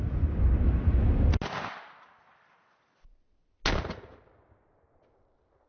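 Two shotgun blasts about two seconds apart, each a sharp crack with a short fading echo, the second after a moment of near silence. A loud low rumble runs before the first blast.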